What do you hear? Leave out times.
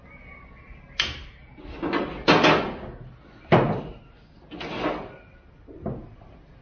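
A string of sharp knocks and clanks at irregular spacing, some with a short ring after them, like hard objects being handled and set down in a workshop.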